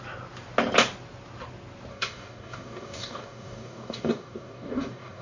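Scattered clicks and knocks of chopsticks and spoons against bowls while eating, about five separate strikes, the loudest about a second in.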